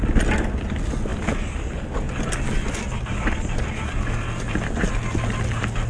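Retro Norco Bush Pilot mountain bike rolling over a dirt trail: tyre noise with scattered clicks and rattles from the bike, over a steady low rumble of wind on the microphone.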